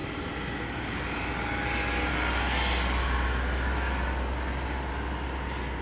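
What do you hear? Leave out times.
De Havilland Canada Dash 8-400 turboprop, with its twin Pratt & Whitney PW150A engines and six-bladed propellers, climbing out after takeoff and passing overhead.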